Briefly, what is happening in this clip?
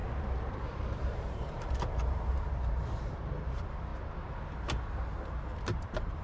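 A few clicks and knocks from the 2021 Ford F-150 Tremor's cab fittings being handled.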